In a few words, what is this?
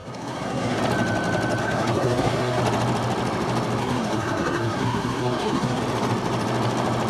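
embroidery machine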